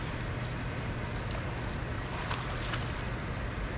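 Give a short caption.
Steady rush of water and wind around a small fishing boat drifting in the tailwater current below a dam, over a low steady hum.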